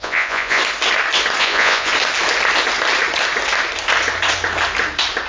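Audience applauding, many hands clapping together. It starts just after the poem ends and dies away near the end.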